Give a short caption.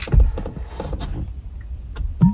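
A person drinking a protein shake from a plastic shaker bottle: a few short, separate sounds of gulping, breathing and handling the bottle.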